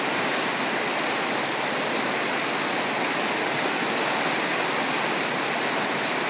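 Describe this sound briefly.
Shallow, rocky river rushing over stones in a steady, unbroken rush of water.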